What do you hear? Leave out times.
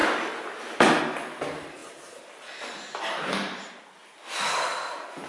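Footsteps scuffing and crunching on a debris-strewn floor.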